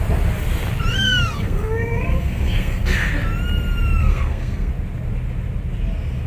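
Longhaired cat meowing faintly: a high call rising then falling about a second in, a few shorter, lower calls just after, and another long falling meow about three and a half seconds in.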